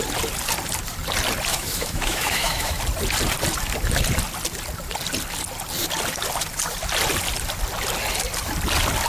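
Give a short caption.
Double-bladed kayak paddle dipping and splashing in the water stroke after stroke, with a steady low wind rumble on the microphone.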